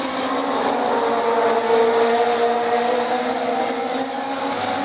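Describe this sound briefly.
Legends race cars circling the track, their motorcycle engines running hard with several overlapping pitches that rise and fall as the cars go through the turns.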